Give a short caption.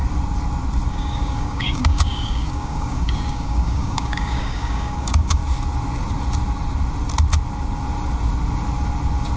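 Steady low rumble of room background noise, with a few sharp clicks scattered through it.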